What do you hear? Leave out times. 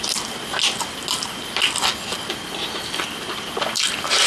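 Close-miked eating of a saucy chicken leg: wet biting, chewing and lip-smacking, with the meat being torn apart by hand, as a run of irregular sharp smacks and clicks.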